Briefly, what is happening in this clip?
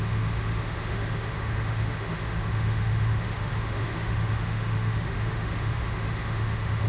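Sailboat's inboard fuel engine running steadily as a low, even hum, driving the boat under way while the batteries of its hybrid electric drive charge.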